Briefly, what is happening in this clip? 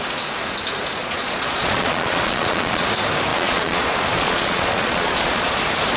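Heavy typhoon rain pouring steadily onto pavement, roofs and cars.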